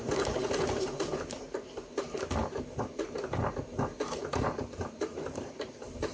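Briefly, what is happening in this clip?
Electric sewing machine stitching slowly in short stop-and-start runs, forward and back, as it sews a fabric end tab onto a zipper.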